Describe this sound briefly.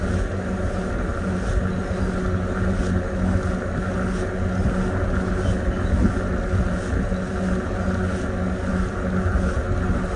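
Electric bike's motor humming steadily while riding, over a low rumble of wind and road.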